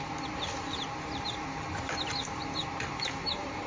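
Newly hatched Golden Misri chicks peeping: a quick run of short, high cheeps, each falling in pitch, over the steady hum of the incubator. One sharp click about two seconds in.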